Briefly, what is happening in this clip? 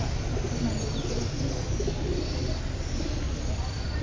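Birds calling.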